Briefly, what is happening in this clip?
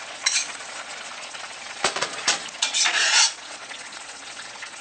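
Tofu sizzling steadily in a stainless steel skillet.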